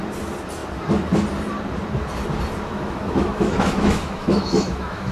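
A tram running along the track: a steady low rumble and hum, with scattered clicks and knocks from the wheels on the rails. Near the end, a chime of several notes begins, signalling the next-stop announcement.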